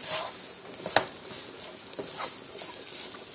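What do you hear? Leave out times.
Red curry paste and paprika frying in oil in a pan, sizzling steadily while a spoon stirs and scrapes through the thick paste, with irregular knocks against the pan.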